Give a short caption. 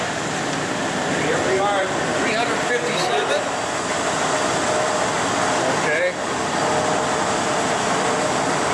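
Large Leblond Model NI heavy-duty engine lathe running under power, a steady mechanical hum of motor and spindle gearing, broken by a few sharp clicks.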